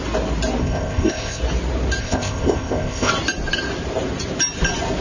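Metal spatula cutting and scraping a dosa on a flat griddle, with repeated sharp clinks of metal on metal over a steady low rumble.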